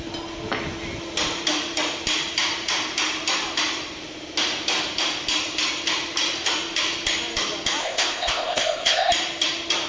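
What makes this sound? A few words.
hammer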